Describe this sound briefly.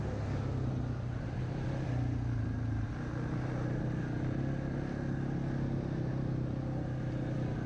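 ATV engine running under way on a dirt trail, its pitch stepping up and down several times as the throttle is worked.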